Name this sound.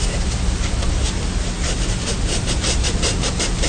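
pencil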